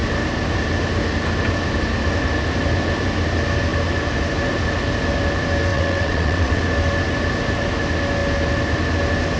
Soundscapes > Urban
A nearly empty parking garage. A couple of vehicles pass by and exit, but in between it is fairly quiet with some water sounds from pipes and such.
underground, vehicles, echo, cars, urban, city, field-recording, cement